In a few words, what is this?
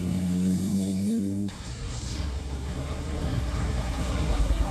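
car engine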